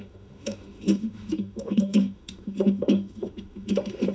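Black plastic microphone shock mount being handled on a wooden tabletop: irregular small clicks and taps as its elastic bands are unhooked from the outer cage's hooks, over a steady low hum.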